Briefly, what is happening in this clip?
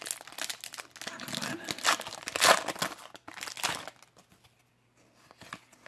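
Foil wrapper of a Topps trading-card pack being torn open and crinkled.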